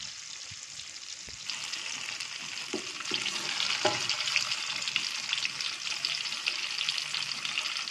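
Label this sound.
deep frying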